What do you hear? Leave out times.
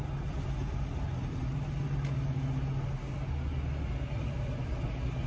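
Car driving at a steady highway speed: a continuous low engine drone that holds one pitch, with road noise.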